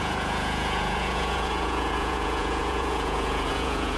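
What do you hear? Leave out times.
A small engine running steadily.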